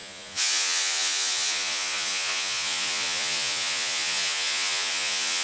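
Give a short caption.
Beef rolls wrapped around enoki mushrooms sizzling in hot oil on a black griddle pan, a steady hissing sizzle.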